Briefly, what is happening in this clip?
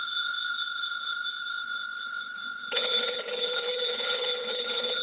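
Western Electric bell box's two gongs rung by its telephone ringer on a standard ring cycle from a line test set.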